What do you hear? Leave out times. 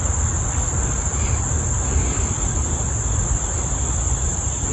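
Insect chorus giving a faint, steady, high-pitched drone that never breaks, over a low rumble.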